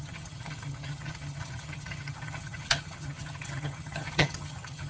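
Korean jeon-jjigae stew bubbling at a simmer in a pot, a fine steady crackle of bursting bubbles, as a wooden spoon bastes broth over the top. Two sharp knocks cut through, about three seconds in and again a second and a half later, the second the louder.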